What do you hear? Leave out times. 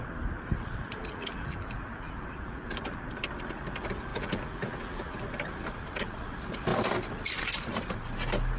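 Scattered small metallic clicks and knocks from hand tools and parts being worked inside a scrapped car's door panel.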